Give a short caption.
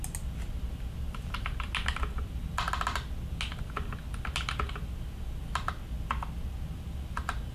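Typing on a modified GK61 60% mechanical keyboard. It has Gateron optical brown switches lubed with Krytox 105 and fitted with switch films, Cherry plate-mount stabilizers and GMK keycaps.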